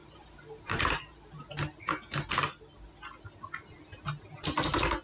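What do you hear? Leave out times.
Computer keyboard keys tapped in a few short, irregular bursts with pauses between.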